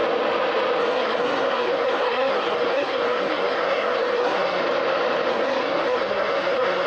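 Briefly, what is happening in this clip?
Class 91 electric locomotive passing, a steady electrical hum with wheel-on-rail running noise.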